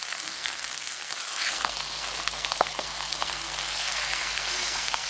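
Mutton slices searing in desi ghee in a hot cast iron skillet: a steady sizzle dotted with small crackles, a little louder from just under two seconds in. The meat is browning to form a crust.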